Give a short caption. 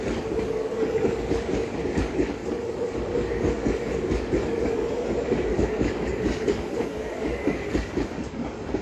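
Seibu Ikebukuro Line electric commuter train running past on the tracks, wheels clacking over the rail joints under a steady motor hum.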